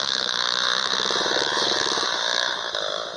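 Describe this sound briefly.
Dirt bike engines running at low revs.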